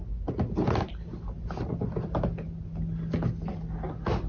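Small boxed collectibles being handled on a tabletop: a run of light taps and clicks as boxes are shifted and lifted, with a louder click near a second in and a sharp knock about four seconds in.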